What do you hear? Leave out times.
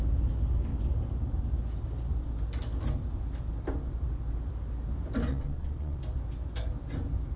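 Steel log-bunk frame being worked on a flatbed trailer's deck.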